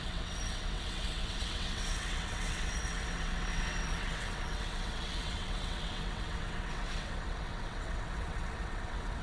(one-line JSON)
{"title": "haan, zum alten güterbahnhof, div. fahrzeuge", "description": "aufnahme nachmittags im frühjahr 07\nsoundmap nrw:\nsocial ambiences, topographic fieldrecordings", "latitude": "51.19", "longitude": "7.00", "altitude": "135", "timezone": "GMT+1"}